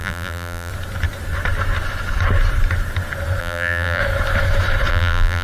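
Skis sliding through snow on a run through trees, with wind buffeting the camera microphone as a steady low rumble and scattered short knocks from bumps in the snow.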